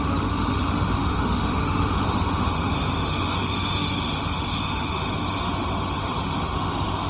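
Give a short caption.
Airbus A319 jet airliner's turbines running during pushback: a steady high whine over a low hum.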